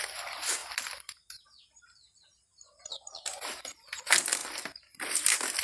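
Bursts of rustling and crunching from leaf debris being trampled or brushed against. A quiet lull in the middle holds a few short, faint falling bird chirps.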